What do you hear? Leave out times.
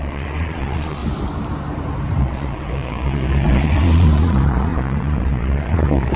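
Wind buffeting the microphone in an uneven rumble over the hiss of car traffic on a multi-lane road.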